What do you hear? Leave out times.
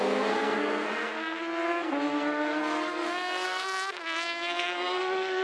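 Road-racing motorcycle engines at high revs passing on a circuit in three waves. The pitch climbs under acceleration and drops back at each gear change.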